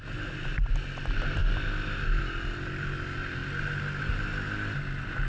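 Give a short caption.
Honda TRX90 mini quad's small four-stroke single-cylinder engine revving up and down as it is ridden hard around a dirt track, heard from a helmet camera. Its pitch climbs and drops repeatedly, with many sharp knocks and thumps over it.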